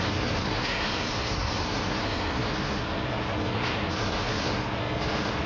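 Steady rain and running water: a continuous, even hiss.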